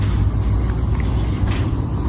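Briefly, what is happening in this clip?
Steady, high-pitched chirring of insects such as crickets, over a low rumble, with a few faint clicks now and then.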